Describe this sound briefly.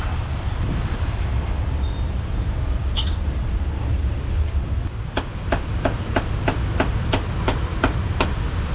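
A steel cleaver chopping roast meat on a wooden chopping block.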